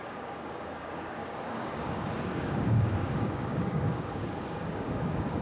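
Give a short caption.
Wind rushing over the microphone, with road noise from an electric bike riding along a road.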